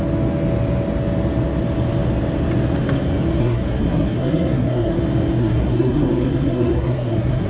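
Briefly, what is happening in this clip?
Diesel engine of an earthmoving machine running steadily, a constant whine held over its low rumble.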